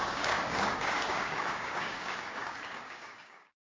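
Audience applause after a live jazz number, dense hand-clapping that slowly fades and is then cut off abruptly near the end.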